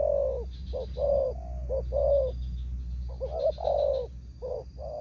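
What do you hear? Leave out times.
Spotted doves cooing: a long, steady run of low, rounded coos in short groups of three or four notes, one group following another with brief pauses.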